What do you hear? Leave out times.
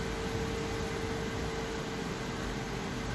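Steady background hum and hiss with a constant mid-pitched tone, unchanging throughout; no distinct handling clicks from the wiring stand out.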